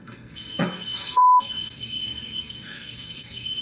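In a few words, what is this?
alarm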